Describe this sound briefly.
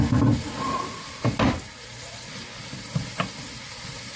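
Diced onions and ground beef sizzling in butter in a cast iron skillet, with a few knocks as a wooden cutting board and a wooden spoon strike the pan.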